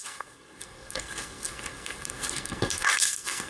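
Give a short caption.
Slime mixed with crushed eyeshadow and sprinkles being stretched, folded and squeezed by hand, giving irregular sticky pops and snaps with a few louder ones.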